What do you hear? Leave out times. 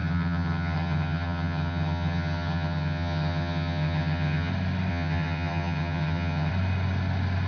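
Diesel farm tractor engine running steadily with a low hum as it pulls a rotary tiller through a wet rice paddy.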